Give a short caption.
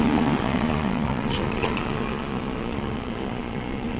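Steady mechanical hum and hiss, like air conditioning or a fan.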